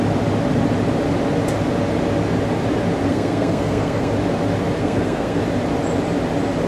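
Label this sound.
train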